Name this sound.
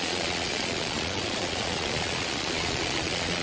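waterfall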